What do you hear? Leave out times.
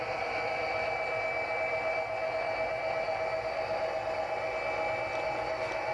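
Sound of an EMD GP50 diesel engine, a steady running drone with a constant whine, played by the HO-scale locomotive's SoundTraxx Tsunami2 decoder through its small onboard speaker.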